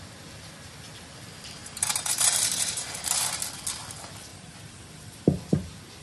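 Dried barberries poured from a bowl into a saucepan, pattering onto the pan for about two seconds. Near the end come two dull knocks a quarter second apart.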